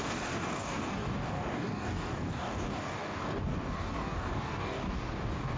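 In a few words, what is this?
fire engine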